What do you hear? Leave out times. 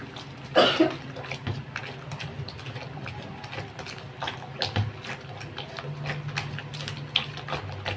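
Hand squeezing and mixing egg, water and melted margarine into flour in a plastic basin: wet squelches and small slaps and clicks.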